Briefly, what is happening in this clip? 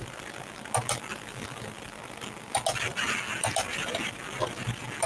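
Computer mouse clicking.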